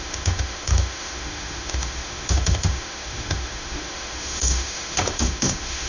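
Computer keyboard keys pressed in sparse, irregular keystrokes, with a few louder key strikes about four and a half and five and a half seconds in.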